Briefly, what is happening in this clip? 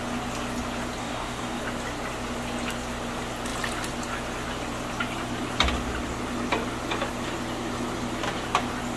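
Water splashing and sloshing as a fish net is worked through an aquarium and fish are tipped into buckets, with scattered sharp knocks and splashes. A steady low hum runs underneath.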